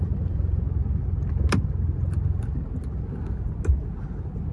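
A vehicle engine running steadily with a low rumble, broken by a sharp click about two seconds in and a second, softer click near the end.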